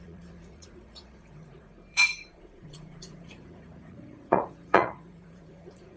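Metal tongs and dishware clinking against a pan while bok choy is pushed into boiling water: three sharp clinks, about two, four and a half and five seconds in. Under them runs the induction hob's low steady hum.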